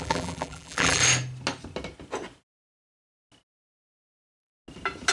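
Metal parts of an old Stanley No. 7 hand plane dropped into an upright PVC pipe, clunking hollowly as they slide down and land. The loudest drop comes about a second in, followed by smaller clatters. After a couple of seconds with almost no sound, metal clinking starts again near the end.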